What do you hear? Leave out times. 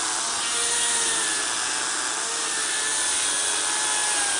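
Older Makita 18V×2 (36V) cordless chainsaw cutting through a tree trunk, its motor whine wavering in pitch under load. The chain stops dead several times and the saw is restarted in short runs: the wood closes in and pinches the bar when cutting from above.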